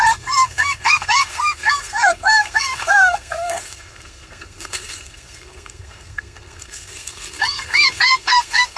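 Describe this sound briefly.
Baekgu (white Korean native dog) puppies whining: a quick run of short high cries, each rising and falling in pitch.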